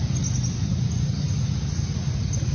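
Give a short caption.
Steady low rumble of motor traffic.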